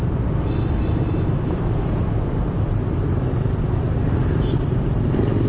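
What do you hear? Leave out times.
Riding a motor scooter in dense city motorbike traffic: a steady low rumble of engine and road noise, with other motorbikes and cars passing.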